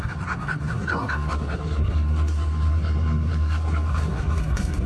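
An engine running steadily at idle, a constant low hum that grows louder about two seconds in.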